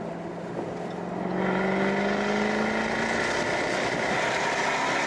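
Jaguar F-Type Project 7's supercharged V8 accelerating hard to overtake a truck. The engine note rises in pitch and grows louder about a second in, then holds steady under road and wind noise.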